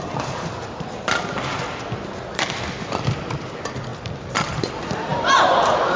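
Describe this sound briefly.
Badminton rackets striking a shuttlecock during a doubles rally.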